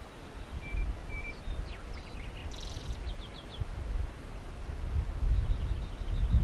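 Outdoor ambience of small birds chirping: a few short chirps, a brief rapid trill about two and a half seconds in, and a quick run of repeated notes near the end, over a low, uneven rumble that grows toward the end.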